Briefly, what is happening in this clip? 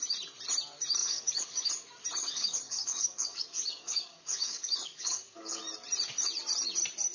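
Sunbird calls played from an MP3 player as a trapping lure: rapid, high chirping and twittering, with a steady high insect drone behind.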